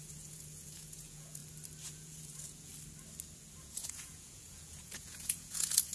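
Rustling and crackling of leaves being brushed and handled, with a cluster of louder crackles about five and a half seconds in.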